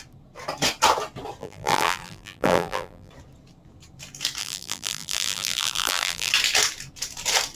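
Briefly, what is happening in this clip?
Cardboard hobby box and card packs being handled, with a series of short knocks and rustles.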